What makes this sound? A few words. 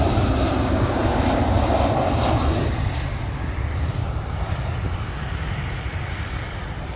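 jet aircraft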